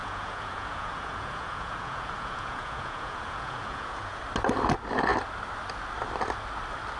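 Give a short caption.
Steady rush of flowing river water at the bank.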